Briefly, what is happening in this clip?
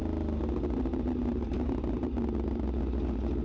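2016 Aprilia RSV4 RF's V4 engine running through an SC-Project CRT exhaust, heard on board at steady cruising revs.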